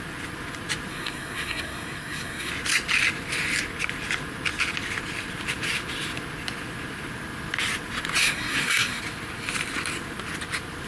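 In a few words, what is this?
cardboard box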